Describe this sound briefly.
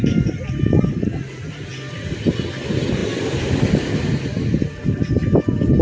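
Beach ambience: an uneven low rumble of surf and wind on the microphone.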